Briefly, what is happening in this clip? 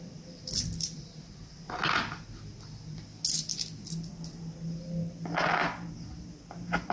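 Small metal coins clinking in a handful and being set down one at a time on a hard notebook cover.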